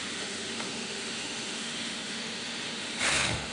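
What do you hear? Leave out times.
Steady workshop hum.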